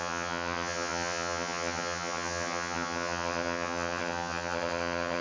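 Historic electric locomotive moving slowly past at low speed: a steady running hum with even rail and machinery noise.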